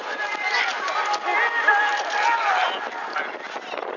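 People talking, several voices overlapping, over a steady background hiss.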